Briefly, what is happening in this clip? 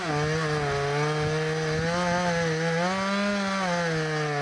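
Stihl MS 170 two-stroke chainsaw cutting through logs, its engine speed sagging under load and picking up again over and over as the chain bites.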